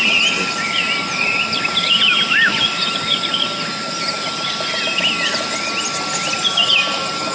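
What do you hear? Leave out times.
Many birds chirping and whistling at once: a dense chorus of short calls and quick pitch glides. A steady thin tone runs underneath.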